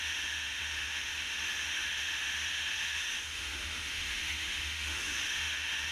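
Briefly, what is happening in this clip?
Motorcycle riding at highway speed: steady wind rush buffeting the microphone, with the engine running underneath at constant speed.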